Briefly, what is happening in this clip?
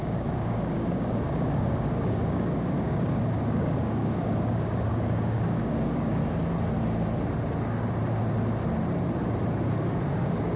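Helicopter running steadily and loudly close by, its engine and rotor making a continuous heavy drone.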